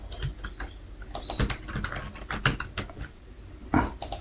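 Typing on a computer keyboard: irregular key clicks in quick runs, with a louder cluster about four seconds in.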